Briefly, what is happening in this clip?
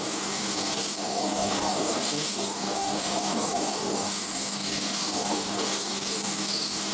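Numatic Henry HVR200A vacuum cleaner running, a steady motor hum under a high hiss of suction as the floor tool is worked over a hard floor.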